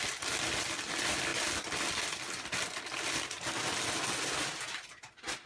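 Clear plastic packaging bag crinkling and rustling continuously as a plush cushion is handled and pulled out of it, dying away near the end.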